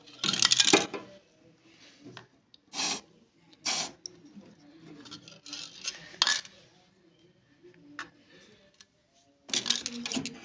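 An aerosol spray-paint can hissing in short bursts as paint is sprayed over spark-burnt spots inside a microwave oven's waveguide box. Sharp metallic clinks and knocks of the can against the oven's metal chassis come between the bursts.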